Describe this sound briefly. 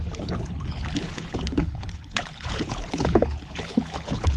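Wind buffeting the microphone over water slapping against a jetski's hull.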